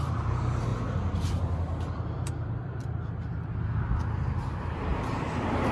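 Subaru WRX's turbocharged flat-four engine idling steadily, with a few scattered clicks and rustles as the phone is carried around.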